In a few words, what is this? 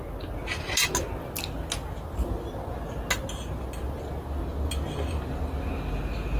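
cutlery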